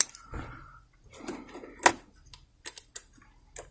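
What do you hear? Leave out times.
Bit being swapped on a precision screwdriver.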